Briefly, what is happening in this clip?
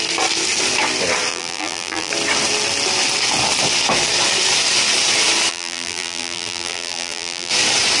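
Tomato wedges, onion and garlic sizzling in hot oil in a frying pan while being sautéed, with a spatula clicking and scraping against the pan as they are stirred.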